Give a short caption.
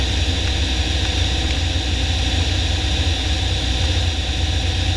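Piper Warrior's four-cylinder Lycoming engine and propeller droning steadily in flight, heard from inside the cockpit.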